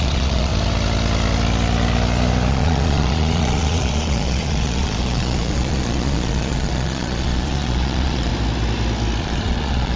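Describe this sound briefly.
Two diesel farm tractors, a Mahindra 575 and a John Deere 5042D, running together.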